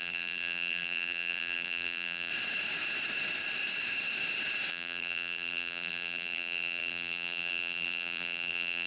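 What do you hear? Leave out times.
F-15J Eagle's twin F100 turbofan jet engines running on the ground with a loud, steady high-pitched whine over a rushing exhaust noise.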